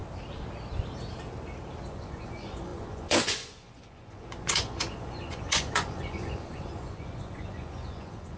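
Umarex Gauntlet .22 PCP air rifle firing once about three seconds in, a single sharp shot. It is followed by a cluster of quieter metallic clicks, the bolt being worked to chamber the next pellet from the magazine.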